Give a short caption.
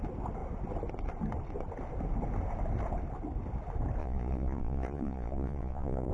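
Wind buffeting the microphone in a steady low rumble, with choppy lake water sloshing.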